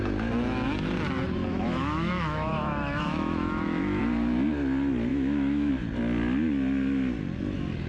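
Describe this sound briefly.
Motocross bike engine revving hard, its pitch climbing and dropping over and over as the throttle is opened and shut and the gears change through the corners and straights.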